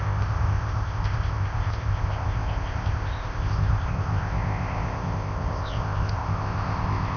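Outdoor ambience: a steady low rumble with a few faint, short bird chirps high above it, the clearest two a little past the middle.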